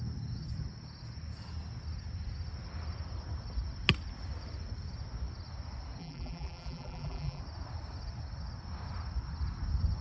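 Steady, pulsing trill of insects over a low steady rumble, with one sharp click about three and a half seconds in.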